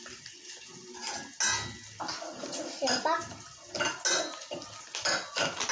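Crinkling and rattling of a foil pouch of instant-coffee sachets as sachets are pulled out and handled, with sharp clinks and knocks at irregular intervals.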